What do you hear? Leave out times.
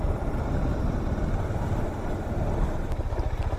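Bajaj Dominar 400's single-cylinder engine running at low revs with a rapid, steady pulse as the motorcycle is ridden slowly over a rough, broken stony track.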